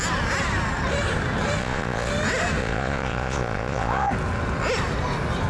Erchong Floodway, New Taipei City - Remote control car
Remote control car, Zoom H4n+Rode NT4
12 February 2012, ~17:00